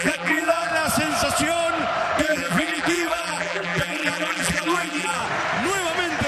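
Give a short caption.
A man speaking continuously in fast, raised-voice radio football commentary in Spanish.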